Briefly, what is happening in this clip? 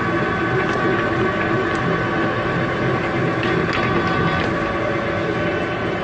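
Sharp 1640V variable-speed engine lathe running with its empty three-jaw chuck spinning. A steady whine from the headstock and spindle drive, with a thin high-pitched tone and a few faint clicks.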